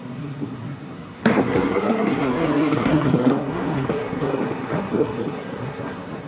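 Thunder rumbling under heavy rain, then a sudden loud crack of close thunder about a second in that rolls on for a few seconds and slowly fades.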